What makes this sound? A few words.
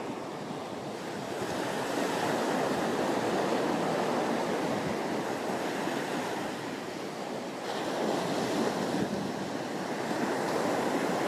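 ocean waves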